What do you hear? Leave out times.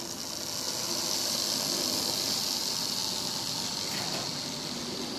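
Lima OO-gauge model BR Class 40 diesel locomotive running on the track with its train of wagons.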